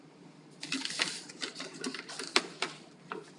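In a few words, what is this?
clicking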